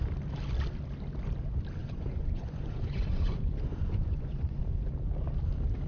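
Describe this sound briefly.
Wind buffeting a GoPro Hero5's microphone on open water, a loud steady low rumble, with short hissing bursts now and then.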